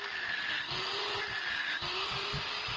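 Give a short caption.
Angle grinder cutting into the metal end housing of an electric water-pump motor, its pitch rising and dipping as the disc bites.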